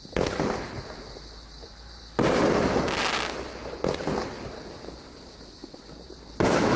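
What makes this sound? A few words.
fireworks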